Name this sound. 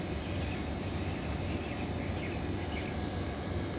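insect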